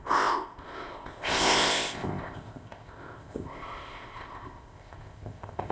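A man breathing hard with exertion as he pulls himself up on an overhead bar: two forceful exhalations, a short one about half a second in and a longer one around two seconds in.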